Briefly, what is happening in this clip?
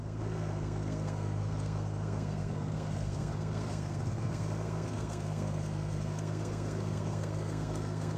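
Deutz-Fahr Agrolux 70 tractor's diesel engine running steadily under load, driving a rotary tiller through heavy soil.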